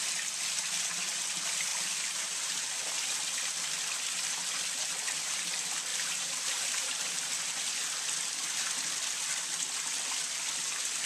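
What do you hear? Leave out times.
Sewage water rushing steadily as it backs up through a basement toilet and drains during heavy rain, an even, unbroken flow with a faint low hum underneath.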